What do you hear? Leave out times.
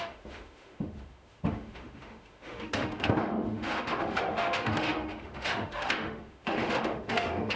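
Thin sheet copper being handled and bent by hand with pliers and snips: rattling, wobbling sheet metal mixed with repeated knocks of tools and metal against the wooden counter.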